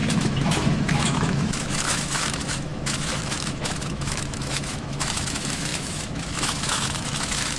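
Aluminium foil crinkling and crackling as gloved hands fold it up and over a takeout box of fried chicken.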